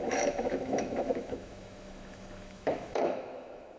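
Hand ratchet wrench clicking quickly as it turns out a 10 mm bolt, for about the first second and a half. Two sharp clacks follow close together about three seconds in.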